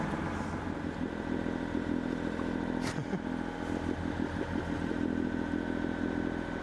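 Sailboat's inboard engine running steadily, with a single sharp click about two and a half seconds in.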